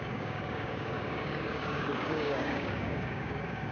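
Steady motorcycle riding noise: the engine running and wind rushing over the microphone, as one even haze at constant level.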